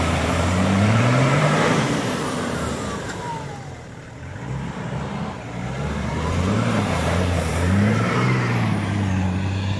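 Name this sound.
truck engine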